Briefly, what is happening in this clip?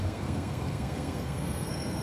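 Cabin noise inside a 2012 NABI 416.15 (40-SFW) transit bus under way, with its Cummins ISL9 diesel engine and ZF Ecolife automatic transmission giving a steady low rumble.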